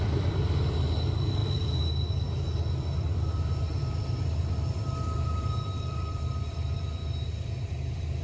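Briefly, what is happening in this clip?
A freight train rolling past, its diesel locomotives giving a heavy low rumble. Over the rumble come high, steady squeals of wheel flanges grinding against the rail on the curving track.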